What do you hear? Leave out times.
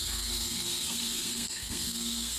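Raw chicken pieces sizzling steadily in a hot nonstick wok as they are sautéed, turned with a metal spoon that clicks sharply against the pan several times.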